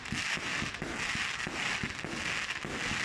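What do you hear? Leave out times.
Aerial fireworks going off in a display.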